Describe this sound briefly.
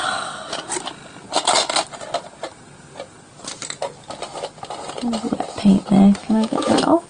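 Paper being handled on a craft table: irregular rustling and scraping with several sharp knocks, and two brief murmured voice sounds.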